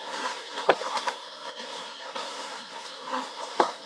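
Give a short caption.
Outdoor ambience: a steady high-pitched drone with scattered sharp clicks and rustles.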